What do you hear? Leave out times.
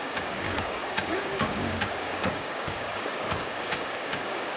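Wood being chopped with a blade: many sharp, separate strokes, irregularly spaced and often coming in quick runs of three or four.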